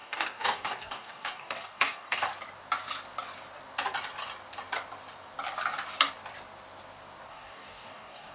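Metal wire whisk stirring cocoa and flour into wet chocolate cake batter, clicking and scraping against the mixing bowl in quick, irregular strokes. The whisking stops about six and a half seconds in.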